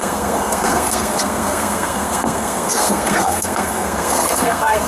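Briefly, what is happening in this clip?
Handling noise on a police body camera: a steady hiss with a scattering of sharp clicks and knocks as a handcuffed person is seated in the back of a patrol SUV.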